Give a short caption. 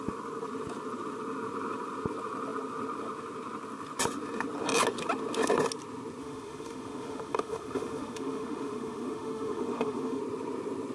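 Steady droning hum of a boat engine heard through the water.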